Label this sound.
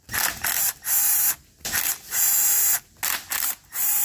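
cordless driver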